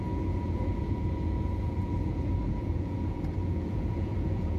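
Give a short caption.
Airbus A320 cabin noise in flight: a steady, unbroken rumble of jet engines and airflow, with a thin steady whine above it.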